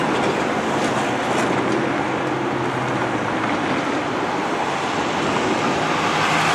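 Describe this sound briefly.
Steady road traffic noise.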